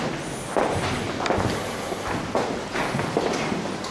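Footsteps of people walking along a cave path, irregular steps a little more often than one a second, with light scuffing between them.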